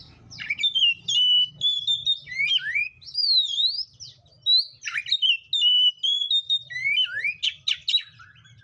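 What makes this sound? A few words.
magpie-robin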